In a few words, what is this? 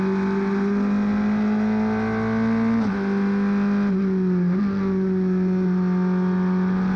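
race car engine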